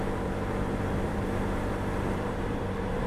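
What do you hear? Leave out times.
Suzuki Address 110 scooter's engine running steadily while riding.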